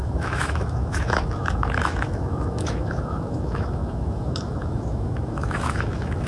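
Footsteps crunching on gravel, a few irregular steps each second, over a steady low rumble.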